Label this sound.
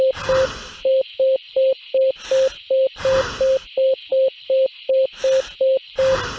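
heart monitor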